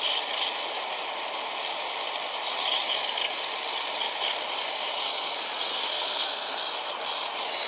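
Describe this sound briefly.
Twin-tube gas torch burning steadily, a continuous hiss of flame playing on a thick iron angle.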